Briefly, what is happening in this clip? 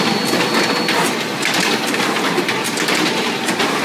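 Large office copier-printer with a paper finisher, starting up abruptly and running with a steady mechanical whir, faint hum tones and many irregular clicks and ticks from its paper-handling mechanism as it slowly works.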